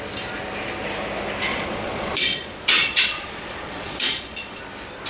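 Sharp knocks of hard objects: a loud one about two seconds in, followed by a couple of softer ones, and another loud one nearly two seconds later.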